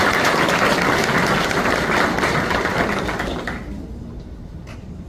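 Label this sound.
applause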